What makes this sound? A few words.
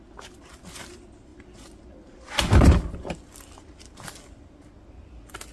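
wheelbarrow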